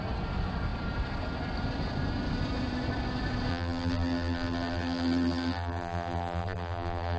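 Steady rumble of e-bike riding on an asphalt trail, with wind on the microphone and highway traffic from the nearby interstate. A steady hum holds for a few seconds and cuts off about five and a half seconds in.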